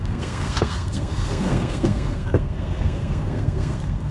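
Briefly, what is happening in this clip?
Steady low rumble aboard a small fishing boat at sea, with a few faint light ticks.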